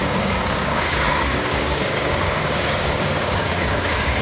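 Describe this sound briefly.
A John Deere 333C compact track loader's engine runs under load while its Denis Cimaf DAF-180D forestry mulcher head spins and shreds brush and small trees, giving a dense grinding, hissing noise over the engine.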